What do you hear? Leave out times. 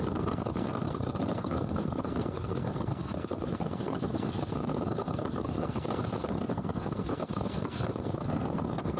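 Steady running noise of a moving open vehicle: engine and road rumble with wind buffeting the microphone, unbroken and even, with a faint steady whine running underneath.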